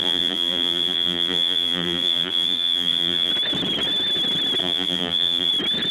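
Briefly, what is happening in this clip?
Loud wind noise rushing past a moving Keikyu New 1000 series train, recorded at the front window, with a steady high-pitched whistle held over it.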